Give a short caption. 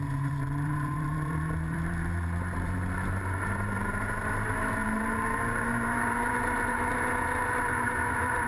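Racing sidecar outfit's engine running on track, picked up by an onboard camera along with rushing wind.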